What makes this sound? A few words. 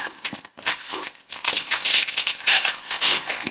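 card pack wrapper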